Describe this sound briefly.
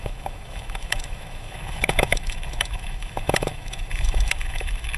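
Mountain bike rolling fast down a loose gravel road: tyres crunching over stones, with frequent sharp rattles and knocks as the bike jolts over bumps, under a steady low rumble.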